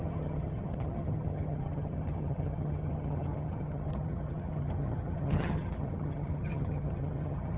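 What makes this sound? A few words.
bus engine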